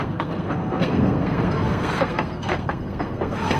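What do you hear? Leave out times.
Electric interurban railcar rolling over street trackwork: steel wheels clicking over rail joints and crossings.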